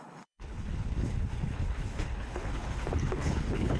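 Wind buffeting the microphone of a GoPro Hero5 Session: a loud, steady low rumble that starts abruptly after a cut about half a second in.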